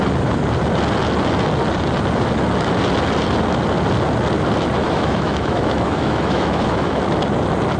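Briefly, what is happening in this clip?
Road vehicle driving at a steady pace: a constant engine hum mixed with tyre and wind noise.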